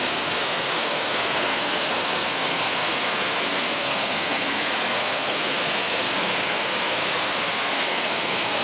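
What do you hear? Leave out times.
Tall waterfall, about 35 metres, pouring into its plunge pool: a loud, steady rush of water.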